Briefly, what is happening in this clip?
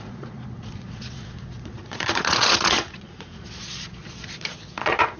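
Wild Unknown Archetypes oracle deck (Kim Krans) being shuffled by hand.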